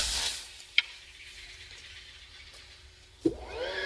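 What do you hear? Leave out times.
Car doors being handled.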